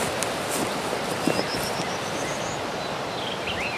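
Open-field ambience: a steady outdoor hiss, with a bird singing a quick run of high notes rising in pitch around the middle and a few short chirps near the end. Brief rustles in the first second come from boots in long grass as a person walks up and crouches.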